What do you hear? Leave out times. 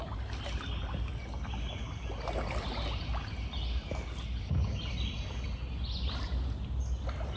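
Kayak paddle strokes splashing.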